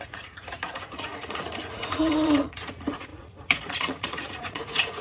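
Plastic spoon clicking, tapping and scraping in a small container of dish-soap slime as sugar is added and worked in: a run of quick, irregular clicks. A brief hummed tone sounds a little over two seconds in.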